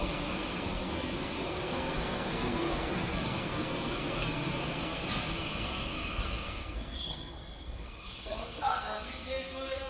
Tongluo Station, 苗栗縣銅鑼鄉 - walking in the Station
From the station platform to export direction